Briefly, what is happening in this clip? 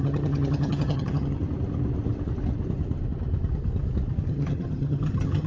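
Small passenger ferry boat's engine running steadily, heard from on board.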